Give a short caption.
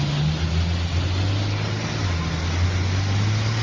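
Car engine on a chassis dynamometer during a baseline power run, breathing through a full exhaust that the owner calls crappy.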